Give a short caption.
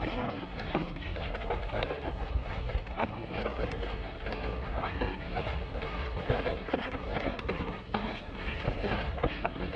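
Mountain bike riding down a steep, rough, rocky trail: a constant clatter of tyres and bike knocking over rock, with steady wind noise on the microphone.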